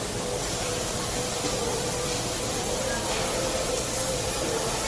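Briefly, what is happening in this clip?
Food sizzling on a hot steel teppanyaki griddle, a steady hiss.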